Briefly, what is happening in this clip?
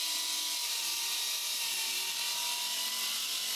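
Dr Bender electric handsaw on three-phase power cutting into reinforced concrete.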